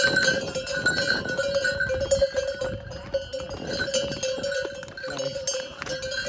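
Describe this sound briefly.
Bells on the harness of a string of pack horses, ringing and jingling continuously as the horses walk.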